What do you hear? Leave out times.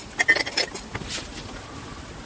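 Washing up by hand in a plastic basin of soapy water.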